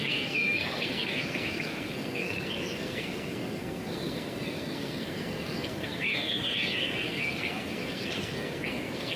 Dawn chorus in the bog, south Estonia
eurasian bittern and other birds out in the bog